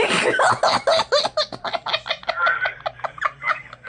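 A girl giggling in a long fit of laughter: a loud burst at the start, then a run of quick, short giggles that tapers off.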